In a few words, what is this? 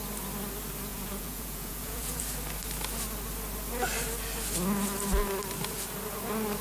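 insect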